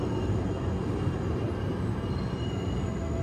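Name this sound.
subway train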